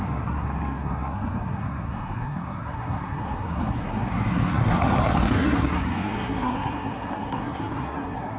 Marine Dr, Scarborough, UK - vehicles on a cobbled road ...
vehicles on a cobbled road ... traffic on Marine Drive Scarborough ... open lavalier mics clipped to a sandwich box ... bird calls from herring gulls ... after a ten minutes a peregrine falcon parked in the cliffs above the road and was distantly vocal for some time ... occasional voices and joggers passing by ...
6 December 2017, 10:00